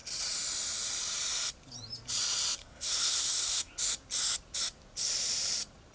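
Aerosol can of blue marking spray hissing onto an elephant's hide in repeated bursts: a long spray of about a second and a half, then about eight shorter squirts that stop and start.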